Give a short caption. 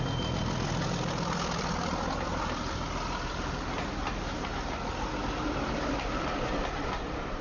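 Diesel locomotive hauling coaches, its engine running as it approaches.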